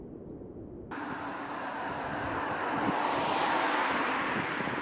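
A low rumble, then a rush of noise that starts suddenly about a second in and swells, peaking around three and a half seconds in before easing slightly.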